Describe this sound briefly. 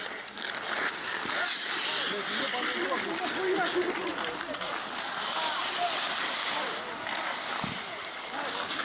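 Ice hockey play on an outdoor rink: skate blades scraping and carving the ice, with scattered clacks of sticks and puck, and players shouting.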